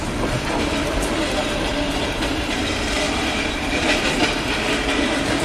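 Concrete mixer pump running: a steady engine rumble with continuous mechanical clatter from the machine.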